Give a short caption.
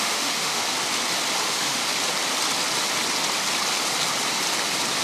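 River rapids rushing steadily, an even, unbroken sound of white water.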